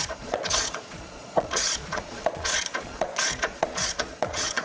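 Hand ratchet wrench with a socket loosening the nut on a car's negative battery terminal, its pawl clicking in repeated short back-and-forth strokes, a little more than one a second.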